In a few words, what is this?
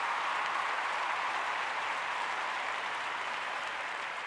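crowd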